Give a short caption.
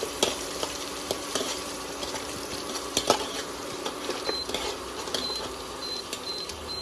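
Grated ginger, green chillies and cumin sizzling in hot mustard oil in a kadhai, with a metal spoon clicking and scraping against the pan as it is stirred.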